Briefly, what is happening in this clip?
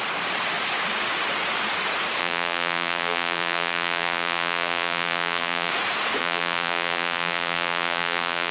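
Steady rush of water from a small waterfall pouring over rocks.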